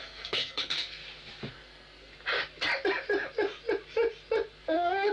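A man sobbing in short, high-pitched whimpers, about four a second, starting about halfway through and ending in a longer wail. A few short knocks come in the first second.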